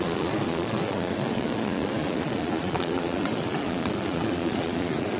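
Steady rush of turbulent water pouring out through a sluice gate.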